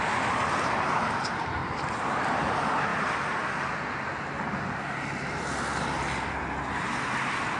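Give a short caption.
Steady outdoor wash of road-traffic noise that slowly swells and fades.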